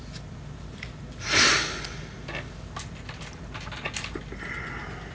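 One short, sharp breath through the nose about one and a half seconds in, the loudest sound here. Light clicks and taps of plastic LEGO pieces being picked up and handled follow.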